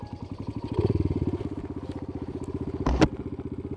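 Honda Monkey Z50J's small single-cylinder four-stroke engine idling with a fast, even putter, briefly louder about a second in. A single sharp knock about three seconds in is the loudest sound.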